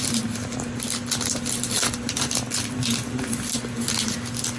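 Foil booster-pack wrapper crinkling and tearing as it is worked open by hand: an irregular run of small crackles and rustles, over a faint steady hum.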